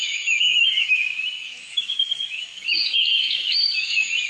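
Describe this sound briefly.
Birds chirping and singing in a dense, continuous chorus of overlapping quick, high calls, with a faint steady high insect drone beneath them.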